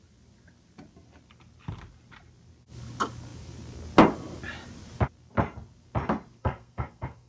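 Sharp knocks and clatters of objects on a kitchen counter. A loud bang comes about four seconds in over a few seconds of hiss, then a quick run of sharp knocks, about four a second, near the end.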